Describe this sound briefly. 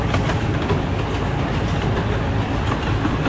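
Miniature steam train running steadily along its track, heard from a riding car: a continuous rumble of wheels on rail with light clicks over the rail joints.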